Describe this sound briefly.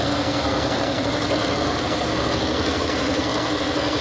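Pro stock 4x4 pulling truck's engine running.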